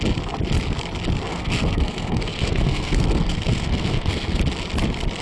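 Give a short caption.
Wind buffeting the microphone of a camera on a moving bicycle: a loud, gusty low rumble that rises and falls irregularly.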